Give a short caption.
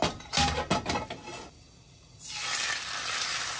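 Beaten eggs sizzling in hot oil in a nonstick frying pan while a spatula stirs and scrapes them.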